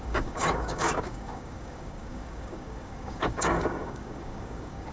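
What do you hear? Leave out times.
A handful of short clicks and knocks from tools and small parts being handled during circuit-board work.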